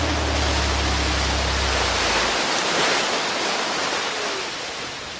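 Rushing, churning water of a boat's wake, with the boat engine's steady low drone that stops about two seconds in; the water rush then gradually dies down.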